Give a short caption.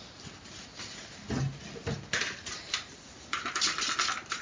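A paper towel damp with rubbing alcohol wiping across the plastic bezel and glass of a CRT monitor, giving faint, scattered rubbing and rustling.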